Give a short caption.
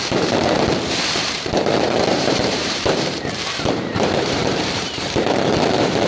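Aerial fireworks display: a dense, continuous barrage of shell bursts in quick succession.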